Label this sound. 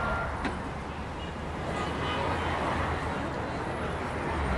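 backup alarm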